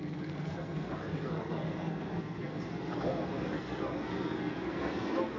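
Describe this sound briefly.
A field of WISSOTA Street Stock race cars' V8 engines running together around a dirt oval as the pack takes the green and races, the engine notes rising and falling as the cars pass.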